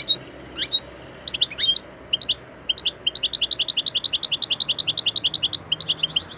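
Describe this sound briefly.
European goldfinch singing.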